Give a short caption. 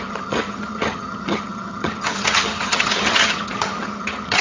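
Someone chewing kettle-cooked potato chips.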